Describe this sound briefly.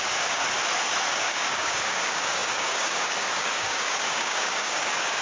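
Small waterfall: water rushing steadily down a sloping rock face, a constant even roar with no breaks.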